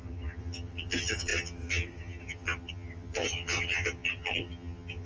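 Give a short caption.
Typing on a computer keyboard: irregular keystroke clicks, with a faint steady hum underneath.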